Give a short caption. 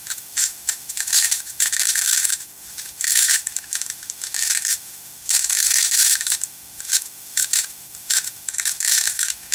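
A Square-1 puzzle being turned fast by hand in a speedsolve: quick bursts of plastic layers scraping and clicking through turns and slices, with short pauses between.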